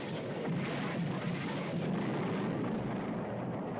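Artillery shell explosions on a 1955 war film's soundtrack, running together into a loud, continuous din with no separate blasts standing out.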